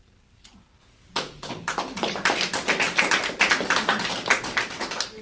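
Small audience applauding with hand claps after a poem ends, starting about a second in and stopping shortly before the end.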